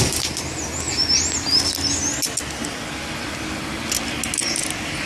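A bird chirping in a short run of rising and falling high notes about half a second in, with a few sharp clicks and light rustles of leaves and twigs brushed past, over a low steady hum of distant traffic.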